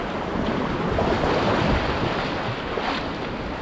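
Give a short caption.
River rapids rushing around a canoe running whitewater, with wind buffeting the microphone.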